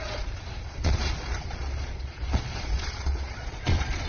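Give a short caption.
Heavy sacks of shrimp feed thumping down one after another as they are unloaded and stacked.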